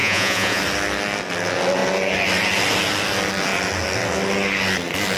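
Small 125cc four-stroke underbone racing motorcycles running hard at high revs as they pass one after another.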